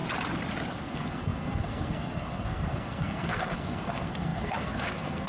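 Shallow water splashing and sloshing as a person wades through a muddy ditch and steps out onto the bank, in a few short irregular splashes over a steady low rumble.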